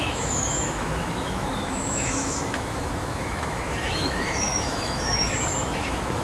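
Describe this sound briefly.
Small birds chirping and calling in short high notes, scattered throughout over a steady outdoor background hiss.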